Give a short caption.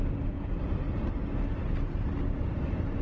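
Steady road and engine noise inside a moving camper van: a low rumble with a constant hum.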